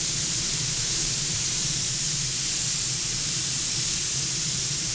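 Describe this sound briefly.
Steady hiss of a compressed-air gravity-feed spray gun spraying paint onto a car bonnet, running without a break, over a steady low hum.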